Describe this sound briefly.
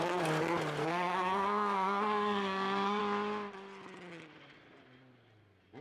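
Rally cars at full throttle on a gravel stage, passing one after another, engines revving hard and dropping back through gear changes.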